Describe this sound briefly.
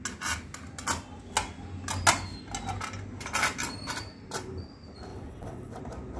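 Irregular sharp clicks and light clattering, as of small hard objects being handled, with a few short high squeaks in between.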